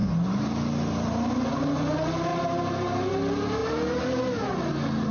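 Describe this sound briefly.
Jeep Cherokee XJ with a 6.0 stroker engine swap, revving hard while spinning donuts on wet concrete.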